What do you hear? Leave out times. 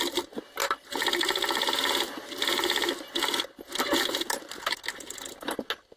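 An old sewing machine stitching cloth in short, stop-start runs, with the fabric rustling and scraping as it is fed and turned under the presser foot.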